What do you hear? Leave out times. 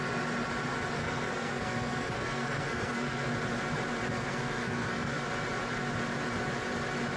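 Metal lathe running under a heavy turning cut on a slender workpiece, the cutting tool chattering: a steady ringing whine of several tones over the motor and gear noise. The chatter is caused by the workpiece's small diameter, which flexes under the cut.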